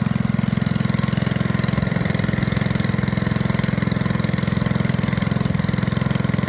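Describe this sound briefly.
Troy-Bilt rear-tine tiller's single-cylinder gasoline engine just after starting.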